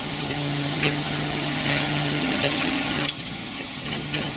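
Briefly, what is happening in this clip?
A few sharp clicks and taps of plastic and metal as a 2.5-inch SSD in its drive bracket is worked loose from a desktop computer's drive bay. A steady low hum runs underneath.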